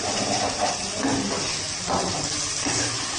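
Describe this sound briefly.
Green peas and masala sizzling in oil in a kadhai while a metal spatula stirs them, scraping the pan with about six sharp knocks against its side. The masala has been fried until it releases its oil.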